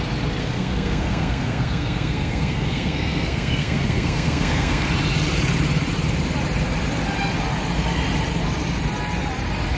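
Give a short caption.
Heavy road-junction traffic: cars, buses, auto-rickshaws and motorbikes passing with their engines running, and a few short horn toots. People's voices can be heard in the background.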